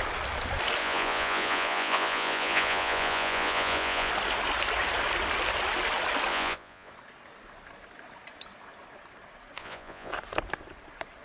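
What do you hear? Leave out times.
Shallow moorland stream rushing over rocks, close up.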